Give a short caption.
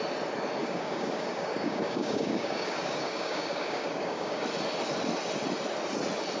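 D&SNG 493, a K-37 2-8-2 narrow-gauge steam locomotive, working steam as it approaches with a freight train: a steady rough exhaust.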